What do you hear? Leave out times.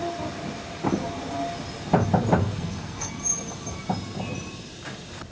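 Railway carriages moving slowly along a station platform.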